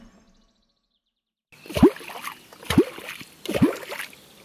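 A wooden catfish clonk (Wallerholz) is struck into the river surface three times, about a second apart. Each stroke gives a deep plop that falls in pitch. The clonking is meant to call wels catfish up from the bottom.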